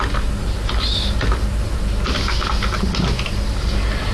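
Typing on a computer keyboard: irregular, scattered keystrokes.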